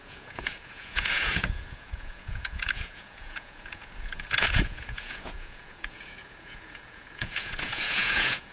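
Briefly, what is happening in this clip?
Scattered clicks, knocks and rustles of handling and movement close to a laptop's built-in webcam microphone.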